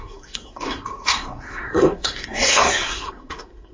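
Eating by hand: fingers squishing and mixing rice and fish curry on steel platters, with chewing and mouth clicks in irregular short bursts. A longer hissing, breathy sound comes about two and a half seconds in.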